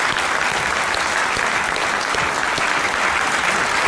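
Large audience applauding steadily, many hands clapping at once in a continuous round of applause.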